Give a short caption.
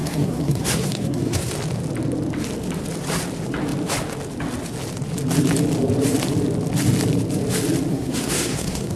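Footsteps crunching through dry pine needles and leaf litter at a walking pace, an uneven run of crackles with a low rumble underneath.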